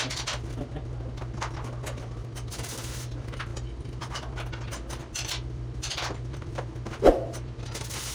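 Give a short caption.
Scattered metallic clinks and knocks from steel parts being handled.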